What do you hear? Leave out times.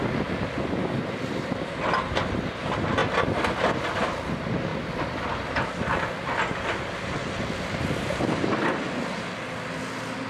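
JCB crawler excavator's diesel engine running under load as it digs and slews.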